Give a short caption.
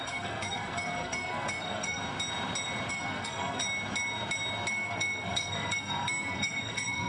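Small diesel switcher locomotive hauling a caboose and a passenger coach past at close range.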